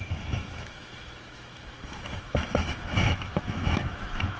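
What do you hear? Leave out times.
Scattered knocks and clicks from a rod and baitcasting reel being handled and swung, over the steady hum of a boat.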